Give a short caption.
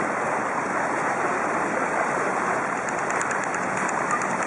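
Steady rushing noise of a bicycle riding through shallow floodwater, the wheels cutting through the water, mixed with harsh wind noise on the bike-mounted camera's microphone.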